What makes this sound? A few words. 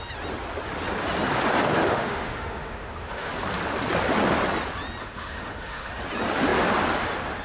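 waves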